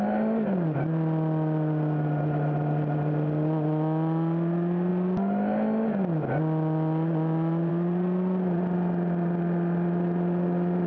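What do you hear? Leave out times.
Suzuki GSX-R600's inline-four engine under way through tight bends. The revs climb and drop sharply at about four upshifts, with one stretch of revs falling slowly as the bike slows.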